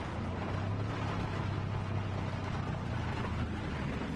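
Four-wheel-drive truck engine running steadily at low speed with a low hum, under a steady rushing noise.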